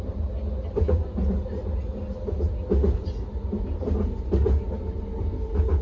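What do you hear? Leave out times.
SkyTrain car running along the track: a steady low rumble with a faint steady whine and scattered clicks from the rails.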